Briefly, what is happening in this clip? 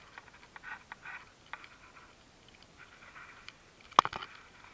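Rustling, scraping and scattered clicks from a camera riding on an optical fiber bundle, rubbing against straps and conduit as the bundle is pulled.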